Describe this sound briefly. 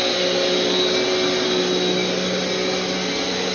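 1995 Simplicity 5000B upright vacuum cleaner running steadily as it is pushed over carpet: a constant motor hum with a high whine above it, swelling slightly as the vacuum moves.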